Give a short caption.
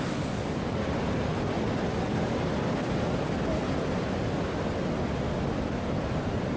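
Strong wind blowing over a rough sea.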